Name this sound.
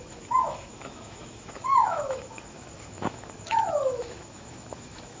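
animal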